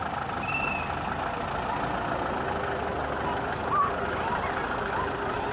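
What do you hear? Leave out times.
Vintage Scammell Scarab three-wheeled tractor unit's engine running steadily as it drives along pulling a flatbed trailer, with voices in the background.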